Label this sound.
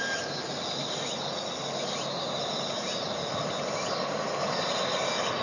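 insect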